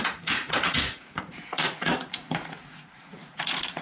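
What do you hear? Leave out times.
Hand ratchet clicking in short bursts as a nut is run down on a cab mounting bolt.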